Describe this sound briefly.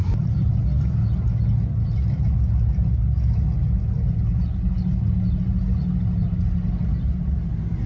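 Engines of classic cars running at low speed as they roll past in a line, a steady deep rumble.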